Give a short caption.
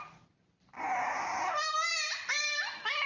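Dog yipping and whining in a string of short calls that bend up and down in pitch.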